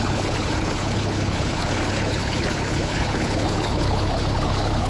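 A boat's engine running steadily at low speed, with water splashing and trickling along the hull.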